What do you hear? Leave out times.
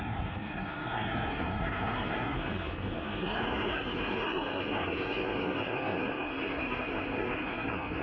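Boeing B-52H Stratofortress's eight TF33 turbofans running at go-around power, a steady jet noise with a high whine that slowly falls in pitch.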